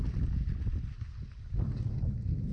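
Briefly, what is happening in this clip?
Wind buffeting the microphone: a low rumble that rises and falls in gusts.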